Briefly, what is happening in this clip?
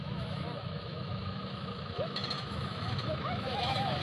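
Many schoolchildren's voices chattering and calling out.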